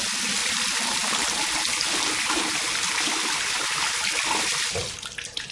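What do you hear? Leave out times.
Bathroom mixer tap running into a washbasin.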